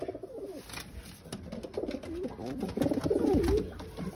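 Domestic pigeons cooing: a short run of coos near the start, then louder, longer cooing through the second half.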